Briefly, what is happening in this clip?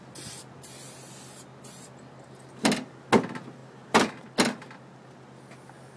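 Aerosol spray can hissing in a run of bursts with short breaks as a protective coating is misted over an air conditioner's circuit boards.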